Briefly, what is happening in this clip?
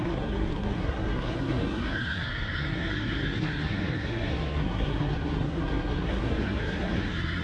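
Onboard sound of a rental kart's Honda GX390 single-cylinder four-stroke engine running hard, its note climbing as it accelerates along each straight. The tyres squeal in several stretches through the corners.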